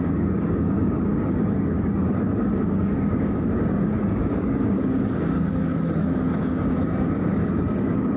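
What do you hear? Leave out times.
Steady road and engine noise of a car travelling at highway speed, heard from inside the cabin.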